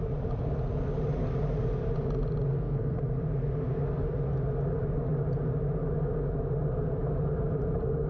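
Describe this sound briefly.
Steady low rumble of wind and road noise on the microphone of a camera carried along on a moving bicycle, with a constant hum beneath it.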